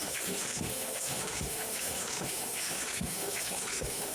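Heidelberg GTO 52 sheet-fed offset press running and printing, a low thump about every 0.8 s as each sheet cycles through, over a steady rushing hiss and light clicking from the mechanism.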